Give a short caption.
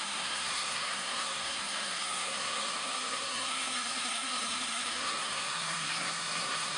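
2005 Pontiac GTO's LS2 V8 running under load on a chassis dyno, driving the rollers.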